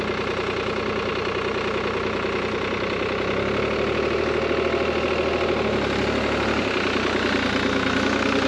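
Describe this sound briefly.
Jeep engines running while two electric winches pull a mud-stuck tractor free: a steady mechanical hum that steps in pitch a few times.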